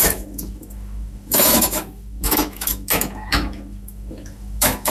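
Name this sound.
dishes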